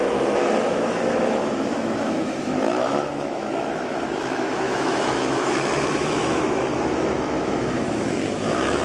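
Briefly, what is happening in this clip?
Speedway bikes racing on a dirt oval, their single-cylinder 500 cc methanol-burning engines running hard, the pitch rising and falling as the riders power through the turns and down the straights.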